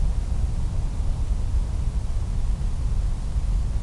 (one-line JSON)
{"title": "Berlin, Tempelhofer Feld - former shooting range, ambience", "date": "2020-06-02 03:00:00", "description": "03:00 Berlin, Tempelhofer Feld", "latitude": "52.48", "longitude": "13.40", "altitude": "44", "timezone": "Europe/Berlin"}